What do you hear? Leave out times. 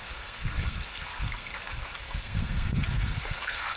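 Water splashing and streaming as a wet nylon cast net is gathered and hauled up out of a pond.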